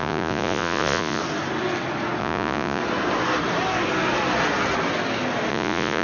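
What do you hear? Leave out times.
A pack of late model stock cars racing, their V8 engines running hard without a break. The engine pitch repeatedly rises and falls as the cars brake into the turn and accelerate out.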